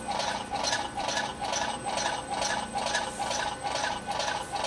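Homemade bandsaw mill running slowly, its motor set to 4.5 hertz, with the tensioned blade travelling around the spoked wheels and a steady repeating beat about four times a second. The blade is tracking steadily and not moving on the wheel.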